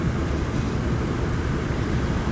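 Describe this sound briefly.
Cabin noise inside a NABI 40-SFW transit bus cruising on a highway: its Cummins ISL9 diesel engine running steadily under road and tyre noise, with a few faint clicks.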